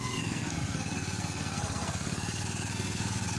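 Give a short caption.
Small motorcycle-type engine running under way.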